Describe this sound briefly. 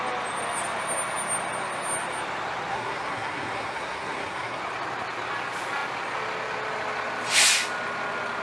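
Fire engines moving slowly past, their diesel engines running steadily.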